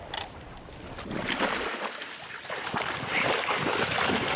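Dry marsh reeds and grass rustling and crackling as something pushes through them, starting about one and a half seconds in. A single sharp click comes shortly before.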